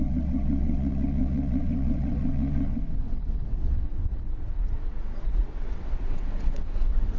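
Maserati GranTurismo MC Stradale's naturally aspirated V8 idling steadily at the exhaust tip. About two and a half seconds in it gives way to a louder, uneven low rumble.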